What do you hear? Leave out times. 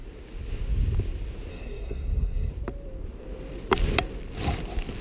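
Wind buffeting the microphone in gusts on an open hillside.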